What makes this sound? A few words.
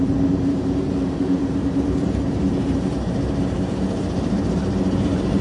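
freight train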